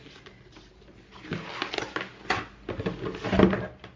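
Cardboard box and packaging being handled and opened: scattered rustles and scrapes, with a thump about three and a half seconds in.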